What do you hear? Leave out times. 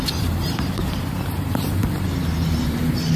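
Basketball bouncing on a hard outdoor court.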